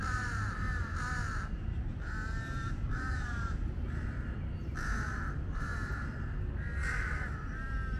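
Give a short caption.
Parent jungle crows cawing repeatedly in distress at a monitor lizard that has taken their young.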